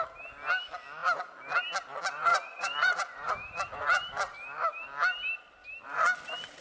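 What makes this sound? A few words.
goose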